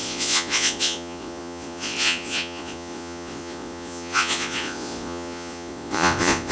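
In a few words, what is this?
egg cracking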